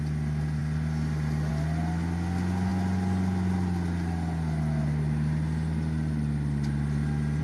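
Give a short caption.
Tractor's diesel engine running steadily while driving a rotary tiller through wet paddy mud.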